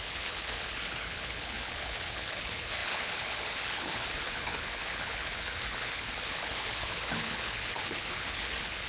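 Thick-cut bacon strips sizzling steadily on a hot flattop griddle as more raw strips are laid down, with a few light clicks scattered through.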